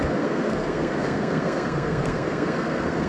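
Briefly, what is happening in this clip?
Steady outdoor rush of wind and river water, with wind buffeting the microphone in an uneven low rumble.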